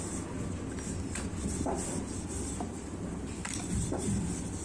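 Wooden rolling pin rolling out a potato-stuffed paratha on a wooden board: a soft rubbing with a few light clicks and knocks scattered through.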